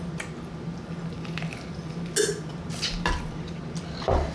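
Close-up mouth sounds of a person chewing fried pork chop: soft wet chewing with a few sharp lip smacks. The loudest smacks come near the end.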